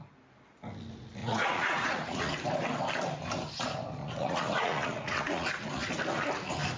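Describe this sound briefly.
Two corgis growling and barking at each other in a scuffle.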